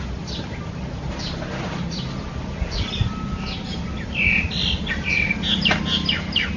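Small birds chirping: a run of short, high, quickly falling chirps that come thicker in the second half. A steady low hum runs underneath.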